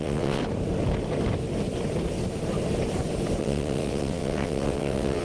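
Steady rumble of a vehicle on the move, with wind buffeting the microphone, heard from on board.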